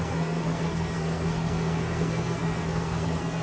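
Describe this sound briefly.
Toshiba CNC grinder running under power: a steady mechanical hum with a strong low tone.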